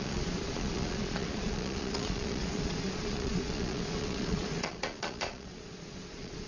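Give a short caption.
Mushrooms sautéing in a pan, a utensil stirring them over a steady kitchen hum.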